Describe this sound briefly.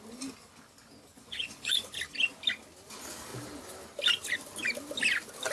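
A flock of budgerigars chattering.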